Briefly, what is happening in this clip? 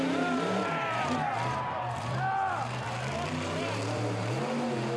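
Rock-bouncer buggy's engine revving hard, its pitch climbing and dropping again and again as the throttle is worked on the rock climb.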